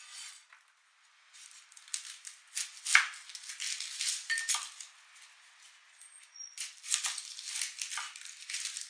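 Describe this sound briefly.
Kitchen knife on a bamboo cutting board.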